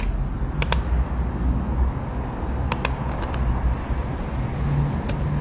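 Sparse clicking from a computer keyboard, the clicks coming in quick pairs a few times, over a steady low hum.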